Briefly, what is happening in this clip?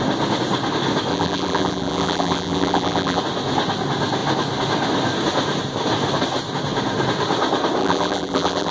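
Express passenger coach running at high speed, heard from inside at an open window: a steady rush of wheel and rail noise with faint clicks from the track now and then.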